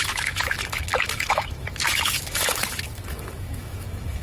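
Hands digging and scooping in wet mud and muddy water, squelching and sloshing in irregular bursts. The bursts stop about two and a half seconds in.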